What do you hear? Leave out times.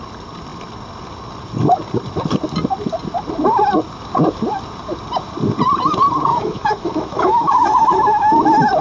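Wild red foxes gekkering.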